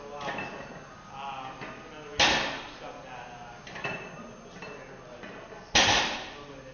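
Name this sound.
barbell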